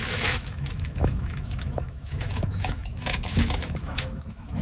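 A whole angelfish being scaled: irregular scraping and crackling as the scales are scraped off its skin, with the plastic bag under the fish crinkling.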